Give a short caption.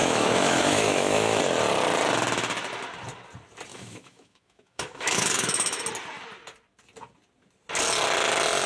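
Handheld jackhammer breaking into rock, the sapphire-bearing ground of an underground dig. It runs in bursts.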